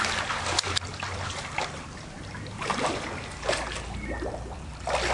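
Swimming-pool water splashing and sloshing, with a couple of sharper splashes about a second in.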